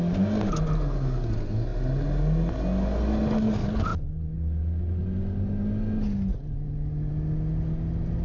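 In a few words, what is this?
car engine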